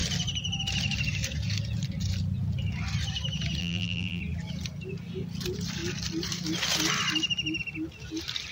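Melon vines and leaves rustling as a hand pushes through them. A short high trill repeats every few seconds, and from about halfway a low sound pulses about three times a second.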